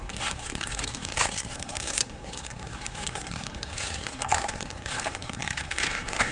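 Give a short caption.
Plastic wrapper of a Buldak hot chicken instant-ramen packet crinkling and rustling as it is handled and the dry noodle block is slid out into a paper bowl.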